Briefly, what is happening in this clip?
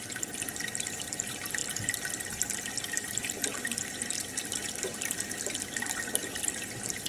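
Aquarium water bubbling and trickling steadily from the air bubbler and filter, a continuous wash of small bubble pops.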